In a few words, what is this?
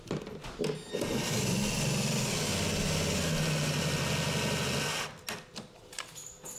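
drill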